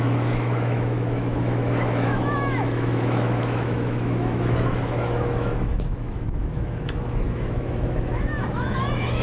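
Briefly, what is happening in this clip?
A steady, droning engine hum.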